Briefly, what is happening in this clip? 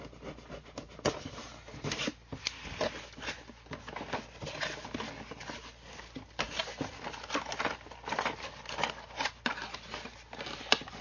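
Cardboard toy box being opened and handled: flaps pulled and torn open.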